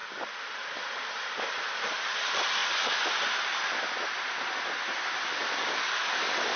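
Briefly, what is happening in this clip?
NS Mat '64 electric stopping train running into the station and braking.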